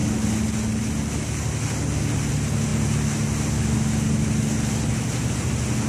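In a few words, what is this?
boat engine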